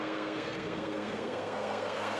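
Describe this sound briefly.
Loud, steady aircraft-engine drone with a low hum held through it, used as the sound of a ferry flying overhead.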